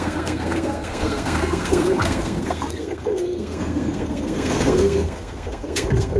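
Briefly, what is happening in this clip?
Domestic pigeons cooing continuously, several birds overlapping, with a few short sharp clicks in between.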